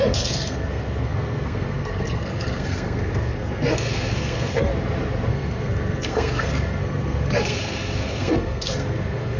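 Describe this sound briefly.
Water poured into a nonstick pan on a gas stove, over a steady low rumble, with a few sharp clicks along the way.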